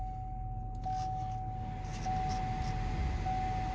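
Just-started 6.6-litre Duramax turbo-diesel V8 of a 2020 GMC Sierra 3500HD idling, heard from inside the cab. Over the idle, a single-tone dashboard warning chime repeats about every 1.2 seconds.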